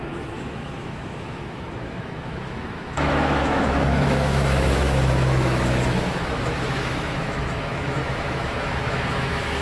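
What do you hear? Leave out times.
Boeing 777-300ER's GE90 jet engines running at high thrust on the take-off roll, a loud steady roar.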